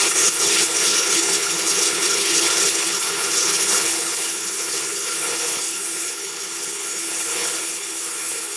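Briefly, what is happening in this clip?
Power tools working on steel.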